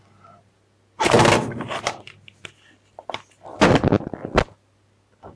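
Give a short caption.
Handling noise from a smartphone on a wooden worktop: a few sharp clicks and knocks.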